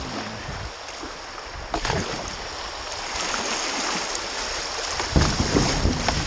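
Water rushing and splashing around a plastic kayak as it runs through a shallow river riffle, with a few paddle strokes dipping into the water. From about five seconds in, wind buffets the microphone and the low rumble grows louder.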